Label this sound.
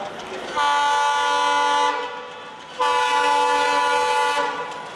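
train horn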